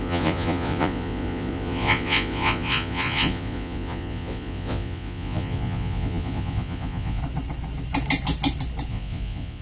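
Hampton Bay Quick Connect ceiling fan running with a steady low hum. Two quick runs of sharp clicks cut in, the first about two seconds in and the second near the end.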